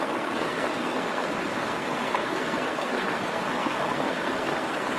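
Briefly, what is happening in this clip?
Shallow river rushing steadily over a riffle of rocks, a constant even wash of moving water.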